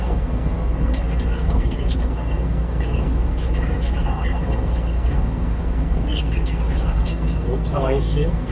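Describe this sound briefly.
Inside a small truck's cab on the move: a steady low drone of engine and tyres on a wet highway.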